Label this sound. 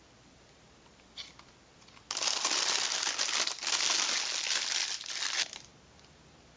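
plastic bag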